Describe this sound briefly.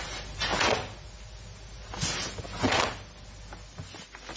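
A karate gi's sleeves and jacket swishing and snapping with fast kata blocks and strikes, giving a string of short sharp cracks.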